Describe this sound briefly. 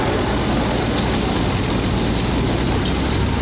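Engine of a 10¼-inch gauge miniature railway locomotive running steadily as it hauls its passenger carriages past.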